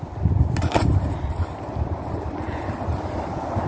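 Wind buffeting the phone's microphone, a steady low rumble, with one short sharp crackle about a second in.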